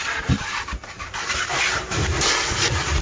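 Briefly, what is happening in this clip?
Wet vac running, its hose nozzle sucking dirt and debris out of car floor carpet, with a steady motor hum under the rushing air. The rush rises and falls as the nozzle is pushed, lifted and rubbed over the carpet, with a few low knocks as it bumps the floor.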